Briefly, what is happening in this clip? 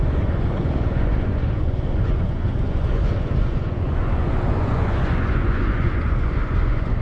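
Steady rumble of a moving vehicle, with wind buffeting the microphone.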